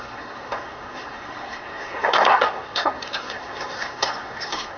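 Glass canning jars and their metal lids clinking and knocking as they are handled, with a louder clatter about two and a half seconds in and a few sharp clicks after.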